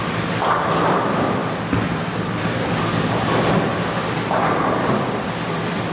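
Bowling alley din: the rumble of balls rolling down the lanes, with several sharp crashes of pins scattered through it over a steady low hum.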